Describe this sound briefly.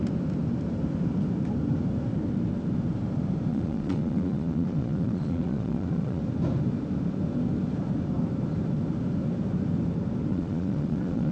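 Steady low hum and rumble of an MRT train car standing at an underground station platform with its doors open, its onboard equipment running.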